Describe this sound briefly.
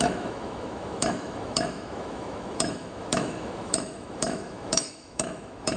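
Claw hammer driving a steel wedge into the top of a sledgehammer's new wooden handle, seated in the eye of the 10-pound head.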